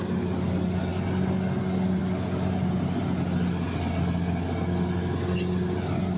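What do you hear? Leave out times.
Caterpillar D6R XL bulldozer's diesel engine running steadily as the crawler drives forward.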